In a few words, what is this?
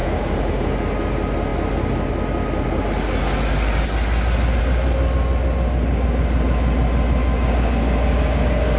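diesel locomotive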